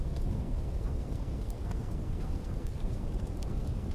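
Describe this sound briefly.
Steady, dense low rumbling noise with a few faint scattered ticks, unchanging throughout.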